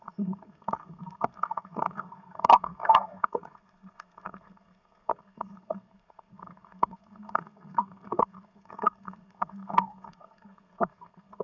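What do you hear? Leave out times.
Seawater lapping and splashing against a camera at the sea surface, in irregular bursts with scattered sharp clicks.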